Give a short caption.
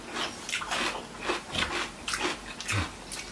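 Close-miked eating sounds: irregular wet chewing, smacking and slurping of chow mein noodles, with crunches of raw cucumber slices being bitten.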